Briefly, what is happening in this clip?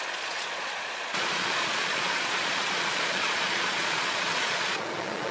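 Rushing water of a stream.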